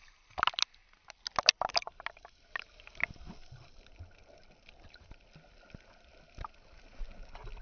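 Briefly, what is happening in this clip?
Sea water sloshing and splashing around a camera at the surface.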